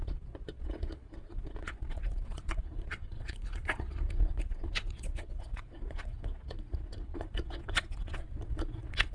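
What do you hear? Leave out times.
Close-miked chewing and mouth sounds of a person eating a rice meal with her fingers.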